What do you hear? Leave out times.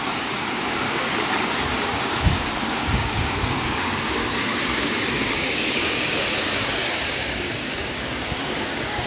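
Steady rush of flowing water from a stream and waterfall.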